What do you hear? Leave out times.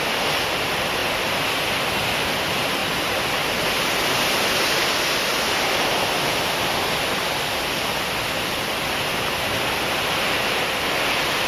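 Steady rushing of white water churned up along the hull of a moving ship, swelling and easing slightly as the waves pass.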